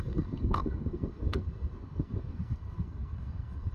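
Wind buffeting the microphone, an uneven low rumble, with two brief clicks about a second apart near the start.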